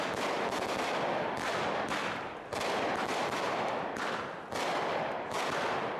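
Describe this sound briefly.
Four fused Mad Ox Fruit Punch 200-gram, 12-shot aerial firework cakes firing in quick succession: sharp shots and bursting bangs overlap into a near-continuous barrage.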